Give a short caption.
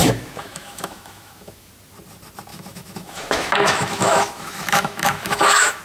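Festool cordless drill run in short bursts into the holes of a drilling template fixed in a cabinet base.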